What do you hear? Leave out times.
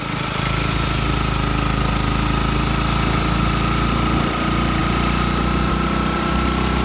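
A motorcycle engine running steadily while riding.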